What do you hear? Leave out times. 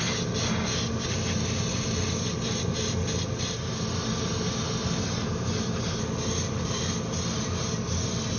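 Gravity-feed airbrush spraying paint onto small plastic model parts: a steady hiss of air and paint, cut into many short bursts by the trigger, over a steady low hum.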